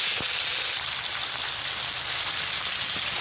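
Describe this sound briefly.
Chillies and whole spices being ground on a flat stone slab with a stone roller (sil-nora), a rough, rhythmic scraping of stone on stone.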